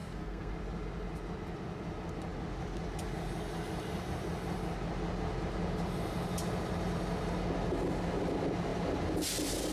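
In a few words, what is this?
freight train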